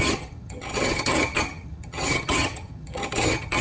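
Hand filing a piston ring's end on a flat file clamped in a vise, the ring rasping along the file in a stroke about every second, filed toward the inside of the ring to widen its end gap.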